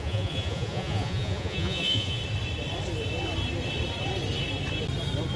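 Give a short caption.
Outdoor street ambience: indistinct voices talking over a steady low traffic rumble.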